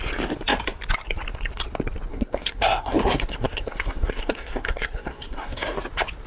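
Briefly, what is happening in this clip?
Close-miked wet eating sounds: lip-smacking and chewing as meat is sucked off a braised fish head, with many short smacks and several longer slurps.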